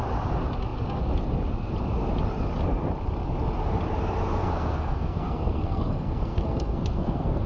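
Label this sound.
wind noise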